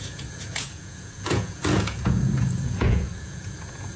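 Kitchen clatter: four sharp knocks and clunks of a cooking pot and utensils being handled at the stove, the last the loudest, over a steady low hum.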